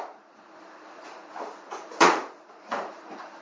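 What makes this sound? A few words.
vacuum cleaner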